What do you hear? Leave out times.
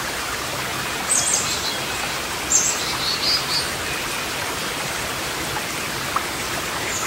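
Forest ambience.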